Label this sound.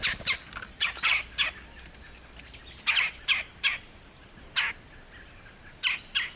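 bird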